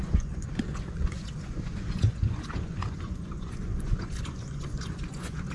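Light clicks and taps of shellfish shells being handled and the meat scooped out of an opened shell, with a sharper click right at the start, over a steady low hum.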